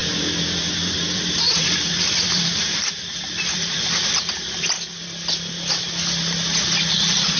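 Monkeys giving short, sharp high-pitched squeaks, about six of them in the second half, while scrambling over dry leaf litter. A steady low hum runs underneath.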